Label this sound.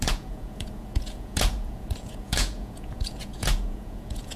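trading cards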